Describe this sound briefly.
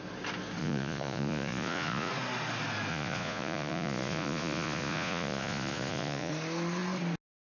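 Bilcross race cars driven hard through a corner, one after another. The engines rev up and drop off again and again as the throttle is worked.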